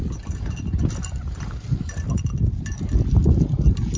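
Climbing shoes and hands scuffing and tapping on the rock as the climber moves up, with scattered small clicks, over an uneven low rumble of wind on the microphone.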